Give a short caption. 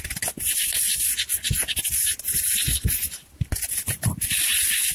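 Flour being sifted through a hand sieve: a faint, scratchy rustling that comes in three long stretches with short gaps.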